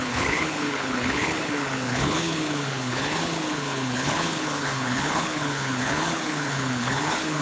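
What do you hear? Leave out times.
OK-Junior kart's 125 cc two-stroke engine warming up with the kart on a stand.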